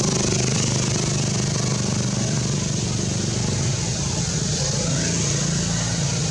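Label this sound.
engine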